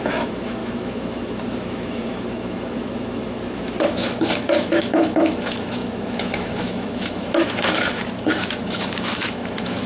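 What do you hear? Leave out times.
A metal spoon tapping and scraping against a stainless steel mixing bowl while scooping out thick maple candy mixture, in three short runs of quick clinks, the first with a brief ring from the bowl.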